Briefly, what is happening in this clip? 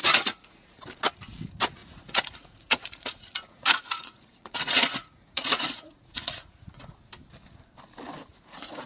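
Steel shovel blade scraping and scooping gritty, gravelly soil in a rapid, irregular run of sharp scrapes and clicks.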